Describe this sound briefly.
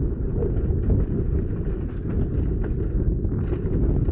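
Wind rushing over a helmet camera and the clatter and rattle of a downhill mountain bike pounding over rough concrete and steps at speed.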